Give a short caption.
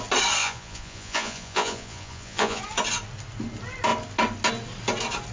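Metal spoon scraping and clicking irregularly against a hot flat griddle plate while a pounded chili paste fries in oil, sizzling steadily.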